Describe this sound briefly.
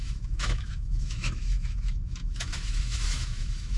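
Crackling and rustling of an instant oatmeal packet being handled and torn open, with a few short clicks, over a steady low rumble of strong wind buffeting the camper.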